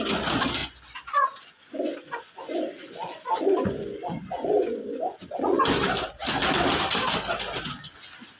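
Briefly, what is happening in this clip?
Domestic pigeons cooing over and over, several at once.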